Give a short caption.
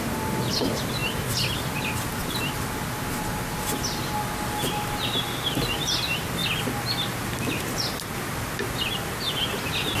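Wild birds chirping in the background, with many short, high calls scattered throughout over a low outdoor hiss. There is one sharp click late on.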